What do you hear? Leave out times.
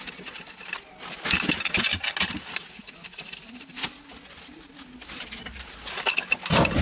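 Metal hand tools and bolts clinking and clicking in short irregular bursts as the thermostat housing bolts on an Iveco Stralis truck engine are fitted and tightened.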